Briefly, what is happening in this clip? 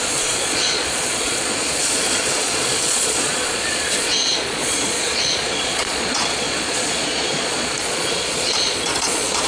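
Food sizzling on a hot Himalayan salt grill plate over a wood fire, a steady hiss, with scattered sharp clicks and taps as a knife and tongs work the vegetables on the plate.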